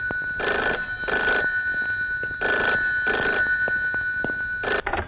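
Telephone ringing in a double-ring pattern: two pairs of short rings with a pause between them, then a few clicks near the end as the corded handset is picked up.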